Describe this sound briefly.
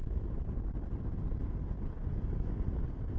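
Steady low rumble of wind, engine and road noise from a motorbike being ridden along a road.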